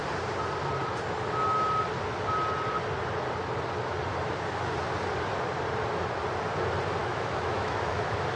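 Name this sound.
reversing alarm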